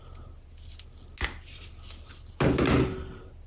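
Pliers and a metal RC shock shaft being handled on a workbench: a sharp click about a second in, then a louder short clatter of knocks.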